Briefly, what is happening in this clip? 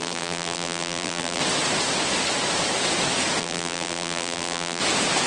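Heavy rain pouring down, with water rushing and gushing out of an overflowing drain.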